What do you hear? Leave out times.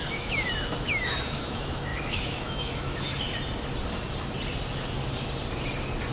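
Outdoor ambience of birds calling: many short chirps that drop quickly in pitch, coming in clusters, over a steady high insect drone.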